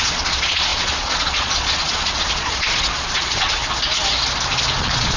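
Water trickling and dripping at a stormwater drain outlet: a soft, scattered patter. Wind rumbling on the microphone comes in near the end.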